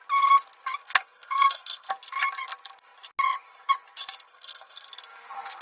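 Steel spoon clinking against steel cookware: a string of irregular, ringing metal taps, roughly one or two a second.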